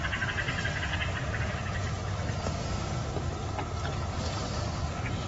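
An animal's rapid chattering call, lasting about a second and a half at the start. A brief faint rustle follows near the end.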